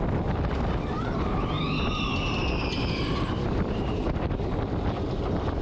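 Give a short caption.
Intamin inverted roller coaster train running through the course: a steady rumble of the wheels on the steel track and wind buffeting the microphone.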